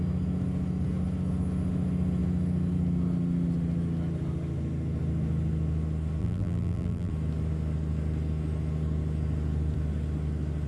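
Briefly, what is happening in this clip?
Log truck's diesel engine heard from inside the cab, running steadily under way.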